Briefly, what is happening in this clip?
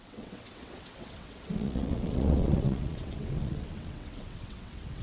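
Steady rain.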